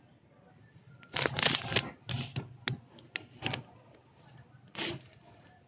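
Plastic bags and packaging crinkling and rustling in irregular bursts, loudest about a second in, followed by a few short sharp crackles.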